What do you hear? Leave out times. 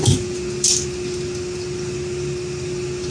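A few light knocks and clicks from hand work at a wooden cabinet base, among them a tape measure being handled, over a steady hum.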